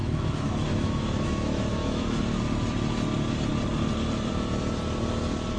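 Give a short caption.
A small engine running steadily with only small shifts in pitch.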